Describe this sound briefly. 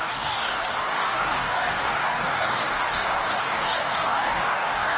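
Bald eagle chicks peeping, many short high chirps scattered through a steady hiss: food-begging calls while the adult offers them food in the nest.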